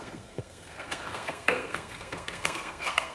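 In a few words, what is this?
cardboard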